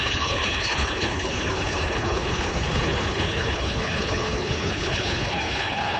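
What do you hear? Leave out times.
Boeing 777-300ER's twin GE90 turbofans on landing approach, growing steadily louder as the jet comes in low, with a high fan whine over the engine noise.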